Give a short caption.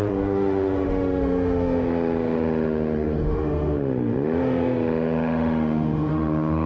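A 150cc racing sport bike's engine heard from onboard at full throttle.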